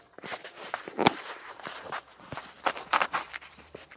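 Handling noise from the recording phone as it is picked up and moved: irregular knocks, rubs and rustles. There is a sharp knock about a second in and a cluster of knocks around three seconds.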